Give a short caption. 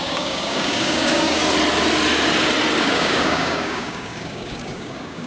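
A vehicle passing by.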